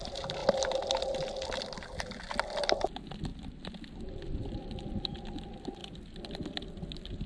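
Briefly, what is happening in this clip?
Underwater sound picked up by a camera held below the surface: muffled gurgling and water movement with a low rumble and many small scattered clicks.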